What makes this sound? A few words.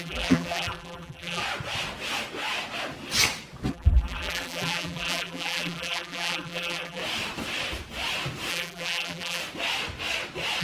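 cloth wiping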